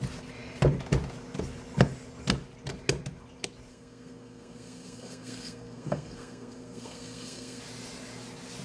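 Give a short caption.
A ball of stiff dough being kneaded and patted by hand on a countertop.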